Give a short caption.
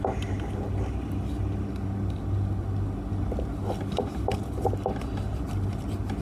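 Scissor blades scraping and snipping at the insulation of a fan's power flex to strip the wire.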